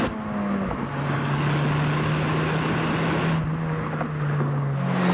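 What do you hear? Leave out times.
Ford Fiesta ST's turbocharged four-cylinder engine running on the road.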